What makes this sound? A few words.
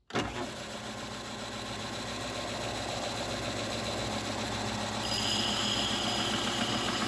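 belt sander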